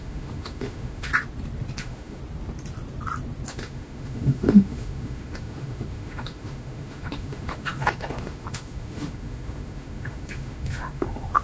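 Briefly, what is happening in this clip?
Crunching and chewing of crisp dried fruit and vegetable chips.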